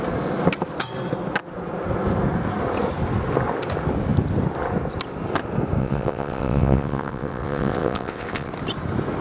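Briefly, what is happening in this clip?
Skateboard wheels rolling over concrete with a steady rumble, broken a few times by sharp clacks of boards popping and landing.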